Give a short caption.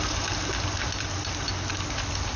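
Minced raw garlic sizzling in a little hot oil in a nonstick frying pan, with many small pops and crackles as it is stirred with a wooden utensil.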